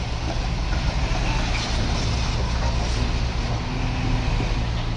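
Diesel engine of heavy earthmoving machinery running steadily under work, with a constant low drone.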